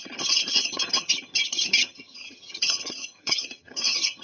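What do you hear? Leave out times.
Brass dome-shaped object spun on a concrete slab under a finger, giving a fast, continuous metallic clinking and rattling.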